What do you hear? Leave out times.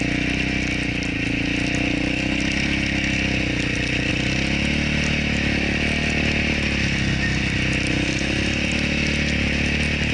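Yamaha Raptor 700 quad's single-cylinder four-stroke engine running under steady throttle.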